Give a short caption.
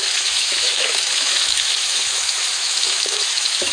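Battered chicken pieces deep-frying in hot oil in a wok, sizzling loudly and steadily, turned with a wire spider skimmer that knocks lightly a few times.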